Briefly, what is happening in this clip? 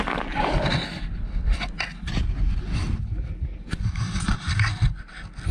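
Boots crunching on snow-covered lake ice, with a string of scrapes and knocks as an action camera is picked up and handled.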